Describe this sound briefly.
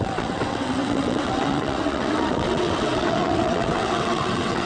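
Keikyu electric trains moving through the station: motor whine gliding up and down in pitch over rumbling wheel and rail noise.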